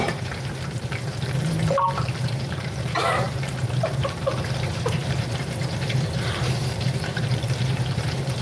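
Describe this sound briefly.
Chicken thighs deep-frying in oil in a stainless-steel saucepan on low heat, giving a steady bubbling sizzle.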